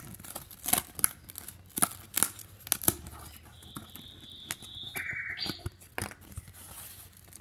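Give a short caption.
Die-cut pieces of a 3D puzzle being pushed out of their sheet: repeated sharp snaps and tearing of the board, with a few short squeaky scrapes as pieces rub free.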